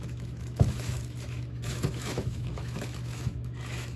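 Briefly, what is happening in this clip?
Cardboard and plastic camera packaging crinkling and rustling as it is handled during an unboxing.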